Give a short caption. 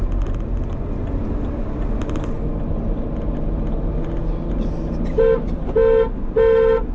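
Steady engine and road rumble heard from inside a moving car.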